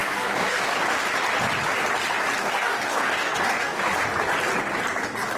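A large audience applauding, the clapping thinning out near the end.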